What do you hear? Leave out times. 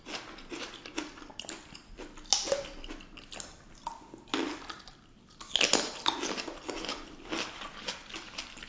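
Two people biting into and chewing green grapes close to the microphones: repeated sharp crunches and pops over continuous wet chewing.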